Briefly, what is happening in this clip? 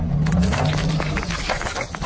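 Car tyre rolling over a row of paint tubes and crushing them, crackling as the tubes split, over the low hum of the car.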